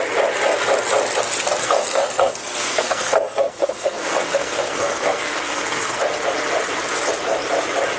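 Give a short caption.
Model steam locomotive running around a toy train layout, with a steady rhythmic chuffing over the rumble and hiss of the train on the track.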